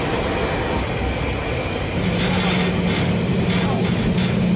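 Diesel-electric freight locomotive idling at close range, a loud steady rumble; a steady low hum joins about two seconds in.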